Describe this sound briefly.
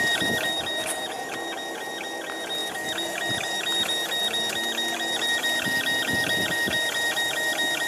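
Longer Ray5 10 W diode laser engraver running a slow, high-power raster engrave on a stainless steel card: a steady high whine from its stepper motors.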